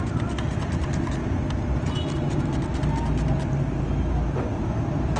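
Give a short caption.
Cucumber being sliced on a hand mandoline slicer into a plastic colander.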